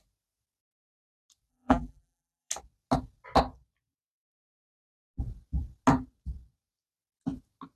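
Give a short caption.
Wooden spoon knocking against the sides of a cut-glass bowl while stirring a glittery slime mixture.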